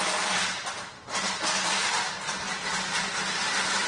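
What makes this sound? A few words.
drill press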